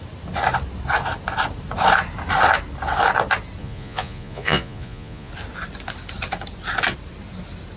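Plastic stencil being peeled up and handled against a paper journal page: a run of soft scratchy rustles, then a sharp tap about four and a half seconds in and a lighter one near the end.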